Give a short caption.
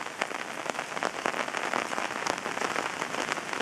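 Steady rain falling on foliage and ground.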